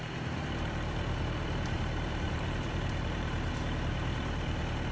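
Manitou MT 1740 telehandler's diesel engine running, getting louder within the first second and then holding steady.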